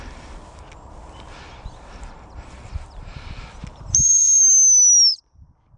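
A single long blast on a gundog whistle: the sit (stop) whistle for a spaniel. It is one steady, shrill high note, just over a second long, that begins about four seconds in and sags slightly in pitch as it ends. Before it there is only faint outdoor noise.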